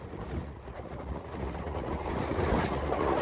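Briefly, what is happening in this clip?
Running noise of an electric MEMU passenger train, heard from the side of a coach: a steady rush of wheels on rails and air.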